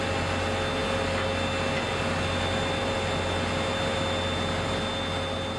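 Steady roar of factory machinery with a few thin steady whining tones and a low hum underneath, fading out at the very end.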